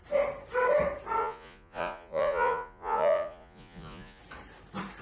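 Catalan sheepdog puppies yapping in play: two quick runs of short, high-pitched barks, each about a second and a half long, with a lull after the second.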